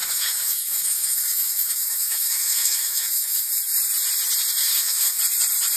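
Compressed air hissing steadily from an air-hose blow nozzle as it is blown through the ports of a small weed eater carburetor to clear them.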